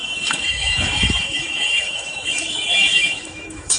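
A steady, high-pitched alarm-like tone of several close pitches sounds throughout over street noise, with a sharp metal clack near the end from the hand-held lime squeezer.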